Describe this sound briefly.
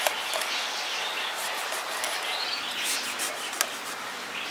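A large knife scoring a whole red snapper: quiet scraping, with a few short sharp clicks as the blade cuts through scales and skin, over a steady background hiss.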